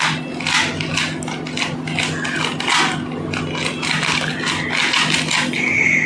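Rapid plastic clicking and clacking of a small puzzle cube being turned by hand, layers snapping into place in quick irregular twists, over a steady low hum.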